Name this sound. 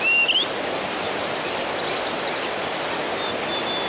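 greater pewee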